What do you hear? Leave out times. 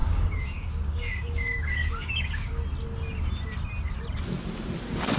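Small birds chirping over a low wind rumble.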